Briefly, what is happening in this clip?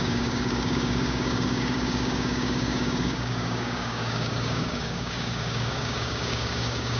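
Motorboat engine running steadily at speed, with the rush of the hull through the water.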